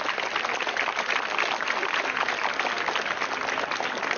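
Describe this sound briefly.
Audience applauding: many people clapping, starting suddenly and going on steadily.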